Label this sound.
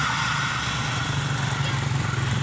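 motorcycle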